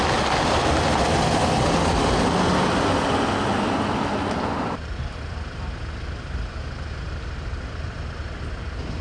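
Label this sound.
emergency vehicle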